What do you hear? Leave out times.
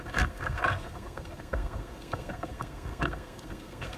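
Band-powered speargun fired underwater.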